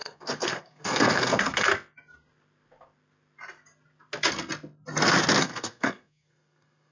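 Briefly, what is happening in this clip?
Clattering and rattling of small parts in about five short bursts.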